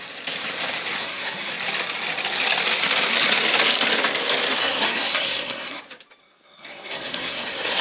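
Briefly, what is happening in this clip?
Lego City High-Speed Passenger Train (60051) running on plastic track.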